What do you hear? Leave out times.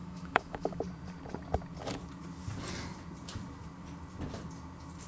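Scattered light clicks, taps and rustles of things being handled.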